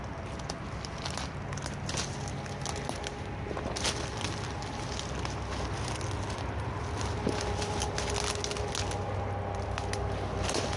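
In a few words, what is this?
dry leaves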